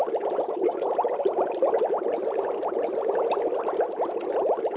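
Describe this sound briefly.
Aquarium water bubbling steadily, a dense, even stream of small bubbles popping.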